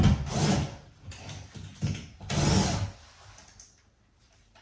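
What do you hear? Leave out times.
Compact cordless drill-driver run in several short bursts while fixing a pipe clip for copper pipes to the wall.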